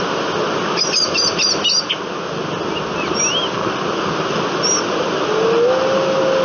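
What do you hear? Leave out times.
Early-morning countryside ambience.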